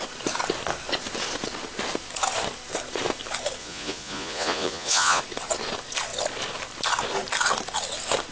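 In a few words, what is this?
ice chewing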